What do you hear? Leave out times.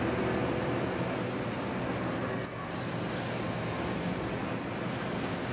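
Steady, loud machine-shop noise with a constant hum.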